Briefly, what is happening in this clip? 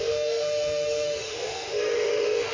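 Electric motors of a Huina 583 RC wheel loader whining in stop-start bursts as it drives and works its arm and bucket.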